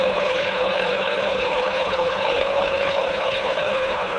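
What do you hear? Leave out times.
Electric motors and propellers of an iFlight Titan DC5 five-inch FPV quadcopter, heard from its onboard camera: a buzzing whine whose pitch rises and falls with the throttle.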